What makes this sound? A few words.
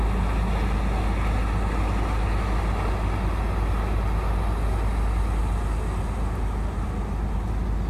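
ship engine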